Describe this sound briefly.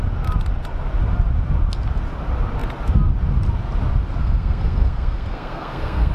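Roadside street noise.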